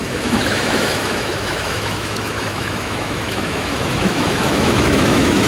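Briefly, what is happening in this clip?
Small sea waves washing in over rocks and a pebble shore.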